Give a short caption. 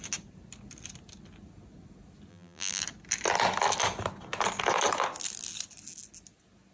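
Hard plastic fishing lures and their treble hooks clicking and clinking against a plastic tackle box and its dividers as they are lifted out and handled. The sound comes in three main bursts of quick clatter, with a few soft ticks between.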